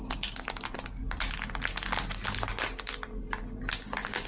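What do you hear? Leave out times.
Thin plastic sandwich wrapping crinkling and crackling as it is handled and pulled open by hand, a long run of small irregular crackles.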